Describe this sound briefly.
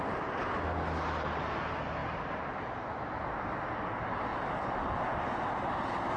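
Road traffic passing on a dual carriageway: tyre and engine noise of lorries and cars, swelling and easing as each group of vehicles goes by.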